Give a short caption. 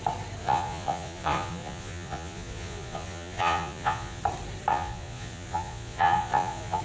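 Wooden spatula repeatedly tapping and scraping against a frying pan as it breaks scrambled egg into small pieces, over a light sizzle of frying.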